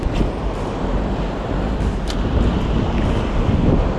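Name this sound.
wind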